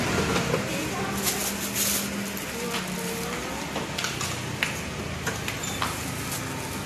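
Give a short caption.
Shop-counter ambience.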